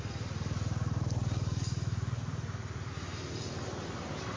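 A motor engine running with a fast, even pulse. It grows louder about half a second in, then eases off.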